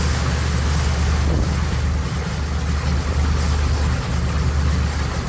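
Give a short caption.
Twin MerCruiser 6.2 V8 inboard engines of a Cruisers 340 Express running under way at speed: a steady low drone mixed with wind and water rush on the microphone.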